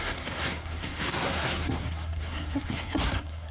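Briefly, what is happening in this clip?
Dry twigs and crumpled newspaper rustling and crackling as they are pushed into a metal drum lined with cardboard.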